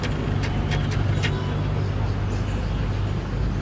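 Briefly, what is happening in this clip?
Steady low mechanical hum.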